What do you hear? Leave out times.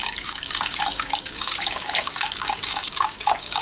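Wire whisk beating eggs and yolks for egg tart custard in a glass bowl.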